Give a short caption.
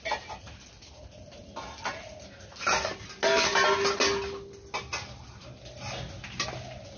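Metal pots, bowls and plates clinking and clattering against each other as they are handled and washed, with a brief ring after some knocks.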